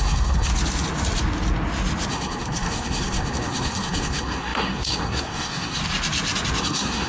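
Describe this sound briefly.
Small brush scrubbing brake dust off a motorcycle brake caliper's metal pad spring in quick rasping strokes. A few sharp metallic clinks and knocks come from the part against the tool.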